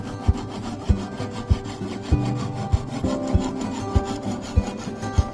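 Japanese kugihiki flush-cut pull saw, its thin flexible blade held flat to the board, sawing through a wooden dowel with steady strokes, a little under two a second.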